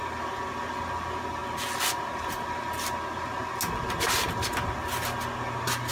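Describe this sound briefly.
Scattered small clicks and knocks of things being handled on a workbench, over a steady hum with a faint high tone.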